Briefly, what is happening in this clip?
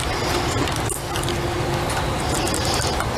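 Chainsaw chain links clinking and rattling as the loose chain is worked by hand into the bar groove and around the drive sprocket: scattered light metallic clicks at irregular intervals.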